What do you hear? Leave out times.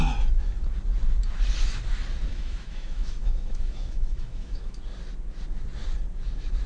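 Wind rumbling on the microphone, with scattered scuffs and rustles of gloved hands, clothing and climbing gear against the granite wall as a climber edges along a narrow rock ledge.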